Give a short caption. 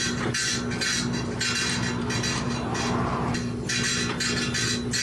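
Bicycle headset parts clinking and scraping in short, irregular bursts as a bearing ring, washer and top nut are fitted and turned onto the fork's threaded steering tube. A steady low hum runs underneath.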